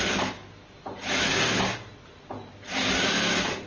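Industrial sewing machine stitching in three short runs, each under a second, stopping and starting as the fabric is fed and turned, with a short click before the last run.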